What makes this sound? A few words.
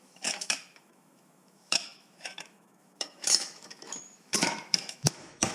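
power drill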